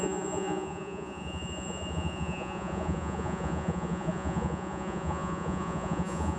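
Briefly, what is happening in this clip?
A diesel passenger train stands at the platform with its engines running in a steady low hum.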